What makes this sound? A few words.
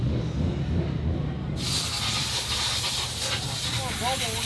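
compressed air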